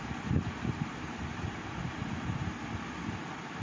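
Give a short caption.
Steady rushing background noise, like a room fan or air conditioner.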